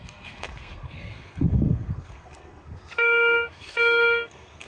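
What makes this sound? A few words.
metal detector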